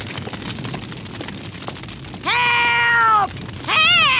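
Two long, wailing cries of "Help!" from an old woman's voice inside the burning house. The first comes about two and a half seconds in and the second, wavering, about a second later. Faint fire crackling runs underneath.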